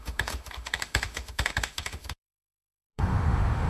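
Quick, irregular light clicks and taps for about two seconds, then a moment of dead silence, then a steady low rumble.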